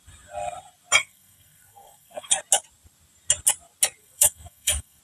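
A metal spanner clicking and tapping against the 14 mm caliper bolt of a Perodua Myvi front brake caliper as it is fitted and turned. These are sharp, irregular ticks, one at first, then several closer together, about two or three a second, in the second half.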